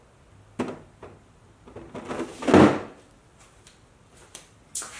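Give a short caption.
Plastic parts organizer boxes sliding along the rails of a plywood rack, each run ending in a sharp knock as a box seats, with a few small clicks and taps first.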